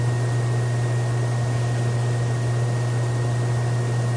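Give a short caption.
Steady low hum with an even hiss over it, constant background noise with no change in level.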